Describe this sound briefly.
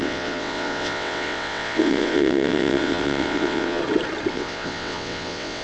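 Scuba diver's regulator breathing underwater.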